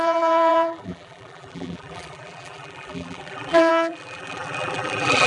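Horn of a class 66 diesel locomotive hauling a coal train, sounded twice at the same pitch: a blast of about three quarters of a second, then a short one about three seconds later. After the second blast the running noise of the locomotive's two-stroke EMD diesel and its loaded coal wagons grows louder as the train approaches.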